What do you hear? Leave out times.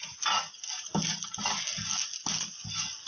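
Spatula stirring and scraping shredded chicken with spices around a hot oiled frying pan, in a quick run of irregular scraping strokes.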